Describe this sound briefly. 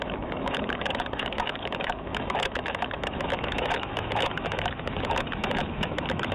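Handling noise from a handheld camera being carried along: a loud, rough rumble on the microphone with irregular knocks throughout.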